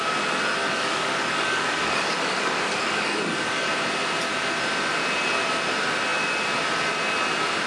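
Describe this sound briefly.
Ikegai VMX-4 vertical CNC machining center running under power: a steady hum and whine with several high steady tones, while the table is jogged along its travel.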